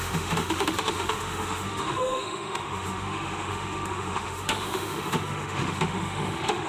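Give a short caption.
JCB 3DX backhoe loader's diesel engine running steadily while the backhoe works, with scattered knocks and scrapes as the bucket digs through stony soil.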